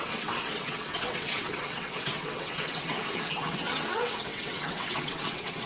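Water running steadily into a bathtub from the tap, a continuous rushing that starts just after the beginning.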